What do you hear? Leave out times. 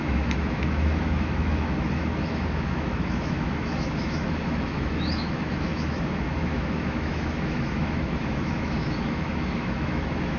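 Steady low background rumble.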